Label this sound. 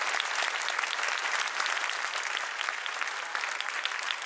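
audience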